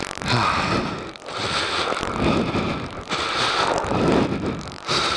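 Heavy, laboured breathing close to the microphone, about four long breaths, over crunching and scraping of stones on a rocky dirt trail.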